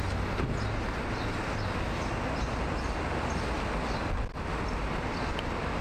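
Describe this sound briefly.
City street traffic at an intersection: a steady low rumble of passing cars.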